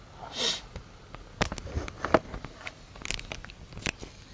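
Handling noise: a brief soft rustle about half a second in, then scattered light clicks and taps.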